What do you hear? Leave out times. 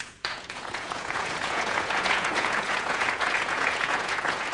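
Audience applauding.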